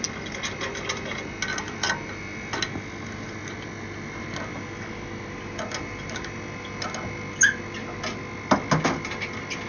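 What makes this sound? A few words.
machine and wrench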